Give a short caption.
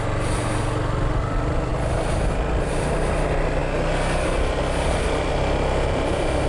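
Yamaha XMAX 300 scooter's single-cylinder engine running on its stock exhaust, a steady low rumble.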